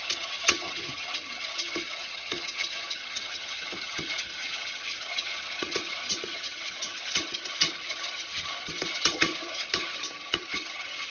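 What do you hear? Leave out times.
Seeds being dry-roasted in a clay pot over a wood fire, stirred constantly with a bundle of bamboo strips: a steady scraping, rattling hiss full of sharp little clicks.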